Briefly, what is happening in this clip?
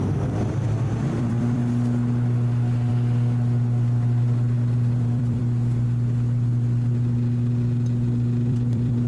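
ATR 42-600's Pratt & Whitney PW127M turboprop engines and propellers powering up for takeoff, heard from inside the cabin.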